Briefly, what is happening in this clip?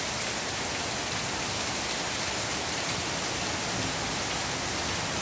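Heavy rain falling steadily, a dense even hiss.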